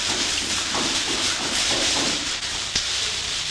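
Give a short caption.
Long dry weaving strips rustling and scraping against each other as they are worked into a mat by hand: a dense, steady hiss with a few sharp clicks.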